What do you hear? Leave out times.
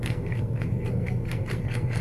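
Phillips screwdriver backing out a small screw that holds a laptop LCD panel in its lid.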